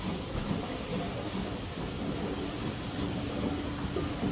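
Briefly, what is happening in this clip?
Steam-hauled train pulling out of a station, heard from aboard.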